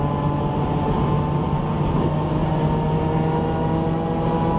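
BMW E46 M3's S54 straight-six, heard from inside the cabin, pulling at steady, nearly constant revs over a steady rush of road noise.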